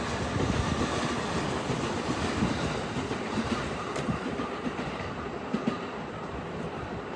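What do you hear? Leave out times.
E231 series electric train pulling away.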